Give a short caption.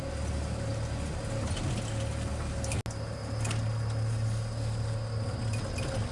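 Steady low rumble with a faint even whine from a small rail car running along its track.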